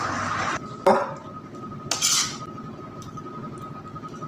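Tomato-sauce stew simmering in a pan with a steady sizzle that cuts off under a second in. Then a metal ladle knocks once against a ceramic bowl and scrapes and clinks as the stew is spooned in.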